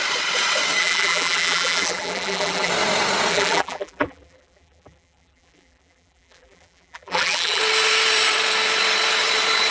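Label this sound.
band saw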